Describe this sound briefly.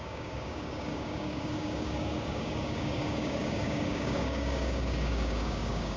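Fire trucks' diesel engines running as they pull up and stop.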